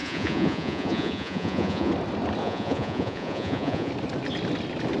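Thunderstorm: steady heavy rain with a low rolling rumble of thunder.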